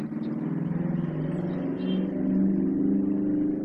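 A vehicle engine running steadily, its pitch wavering slowly up and down.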